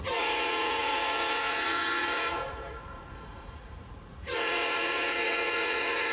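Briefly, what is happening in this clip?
Norfolk Southern diesel locomotive 7006's multi-chime air horn sounding the grade-crossing signal: two long blasts, a short one.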